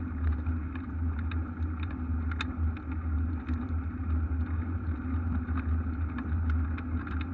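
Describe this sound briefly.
Steady low rumble and hiss of a bicycle-mounted camera riding over brick paving, with wind on the microphone and many short sharp ticks and rattles from the bike and mount over the bricks.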